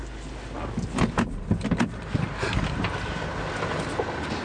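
A car's glove box lid clicking shut, then a quick cluster of knocks and clunks from handling inside the car cabin, followed by a steady background hum.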